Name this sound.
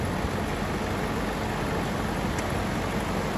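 diesel engine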